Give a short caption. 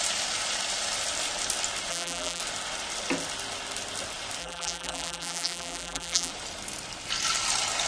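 Batter-coated potato pieces sizzling and bubbling in hot oil in a karahi as they are dropped in one by one.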